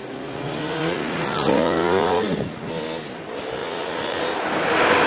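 A motorcycle approaches and passes close by, its engine pitch climbing and then dropping sharply as it goes past about one and a half to two and a half seconds in. Another vehicle's noise builds up loud near the end.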